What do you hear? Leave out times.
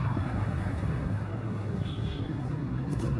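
Steady low rumble of road traffic.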